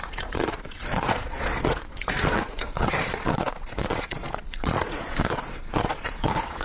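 Crushed ice with matcha powder crunching close up: a dense, uneven run of crunches and crackles as ice is chewed and a metal spoon digs and scrapes through the ice in a plastic bowl.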